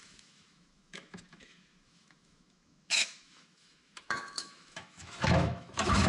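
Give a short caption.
Chicago Electric 800-watt two-stroke portable generator engine running with its speed wavering.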